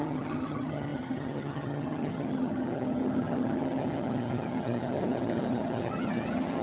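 Engines of a field of Legends race cars running as they circle the track, heard as a steady drone.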